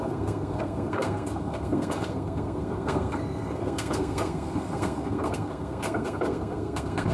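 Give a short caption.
Hoover VTV581NC vented tumble dryer running: a steady drone from the motor and fan as the drum turns, with frequent light clicks and knocks from the load of laundry tumbling against the drum.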